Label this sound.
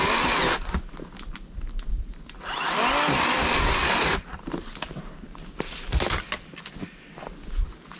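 chainsaw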